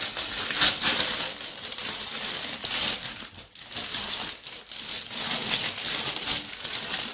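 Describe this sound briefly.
Clear plastic packaging film crinkling as it is handled around a plastic vent cover, in bouts.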